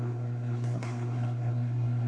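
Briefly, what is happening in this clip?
Chamberlain LiftMaster MyQ garage door opener's motor running as it drives the door down, a steady hum that grows slightly louder.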